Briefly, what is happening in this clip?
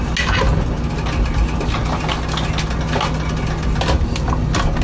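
Irregular light clinks and knocks of a cooking utensil against a pan.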